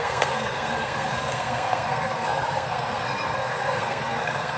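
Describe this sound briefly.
Radio-controlled scale excavator, modelled on a Cat 336D, running steadily while it works its boom and bucket: an even mechanical hum that holds one level.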